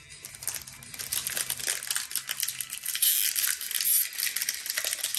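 Foil wrapper of a Pokémon TCG Lost Origin booster pack crinkling as it is handled and torn open. The loudest stretch of crinkly tearing comes about three seconds in.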